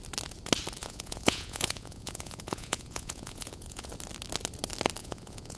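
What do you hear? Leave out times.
Log fire burning in a fireplace, crackling: many irregular sharp pops and snaps of varying loudness over a steady soft hiss.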